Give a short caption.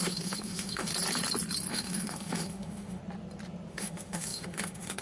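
Cat batting the ball around a plastic circular track toy: the ball rattles and jingles through the track in irregular bursts of clicks.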